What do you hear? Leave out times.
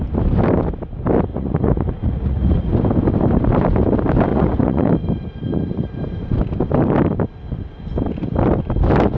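A Trenitalia ETR170 electric multiple unit rolling past with its wheels clattering on the rails.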